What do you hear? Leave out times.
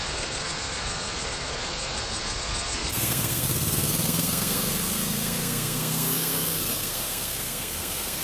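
Steady hiss of heavy rain on a flooded road.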